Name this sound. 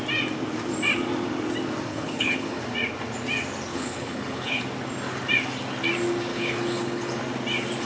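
osprey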